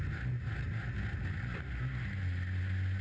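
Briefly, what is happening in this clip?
A 2-litre saloon stockcar engine at racing speed, heard from inside the cockpit.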